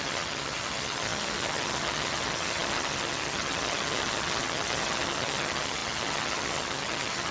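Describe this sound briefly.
Heavy rain pouring down, a steady hiss of falling water.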